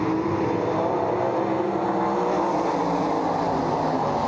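A pack of World of Outlaws sprint cars racing on a dirt oval, their 410 cubic-inch methanol V8 engines running hard. The engines overlap into a loud, steady drone whose pitch drifts up and down as the cars go by.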